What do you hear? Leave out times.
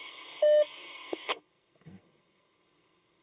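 FM two-way radio audio from a Motorola M-120 VHF mobile radio.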